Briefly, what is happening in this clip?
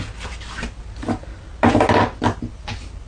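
Scattered clicks, knocks and rustles of objects being handled on a desk.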